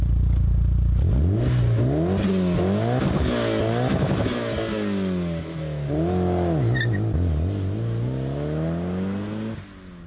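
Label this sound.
car engine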